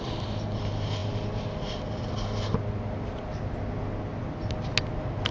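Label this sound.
model train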